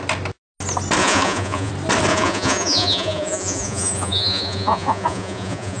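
Black Star hens clucking and flapping their wings, with a cluster of sharp knocks about a second in and high gliding calls in between.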